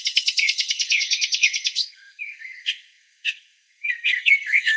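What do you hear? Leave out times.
Songbirds singing: a busy run of chirps and fast trills of rapidly repeated notes, at times two songs at different pitches at once. The sound is thin, with no low end at all.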